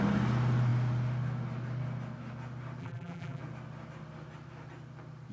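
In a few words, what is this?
motor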